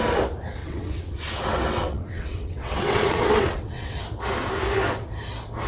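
A person blowing hard by mouth in repeated long puffs, about one every second and a half, across wet, thinned acrylic paint to push it into wave shapes.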